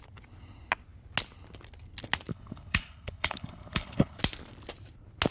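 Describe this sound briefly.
Stone knapping by hard-hammer percussion.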